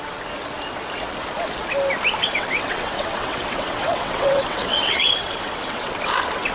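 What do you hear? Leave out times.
Marsh ambience: scattered short bird calls over a soft sound of running water.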